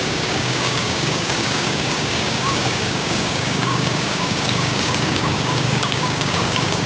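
Steady outdoor hiss with a few light crackling ticks that come more often near the end.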